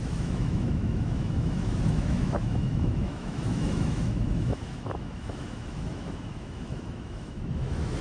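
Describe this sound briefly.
Rush of wind and sea on a ferry's open deck, with wind buffeting the microphone, over the ship's low engine rumble.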